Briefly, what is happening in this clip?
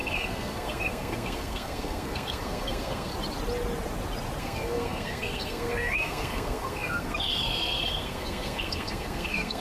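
Outdoor ambience: small birds chirping and calling in many short, quick notes over a steady low background rumble.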